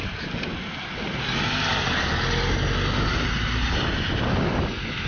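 Wind rumbling on the microphone over road noise. A motor vehicle passes, its engine hum growing louder through the middle and then easing off.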